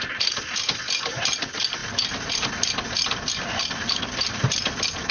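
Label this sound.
ratchet wrench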